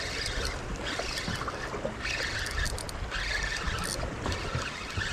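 Wind and water noise on a boat with its twin Suzuki outboard motors running. A spinning reel is being cranked in short spells, its whir coming and going over the noise.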